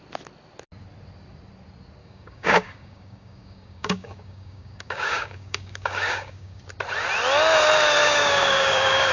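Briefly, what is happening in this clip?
A few short clicks and knocks.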